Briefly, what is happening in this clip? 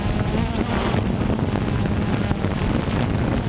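DJI Phantom 2 quadcopter's electric motors and propellers humming, heard from the camera on board, with wind rushing over the microphone. The hum holds a steady pitch.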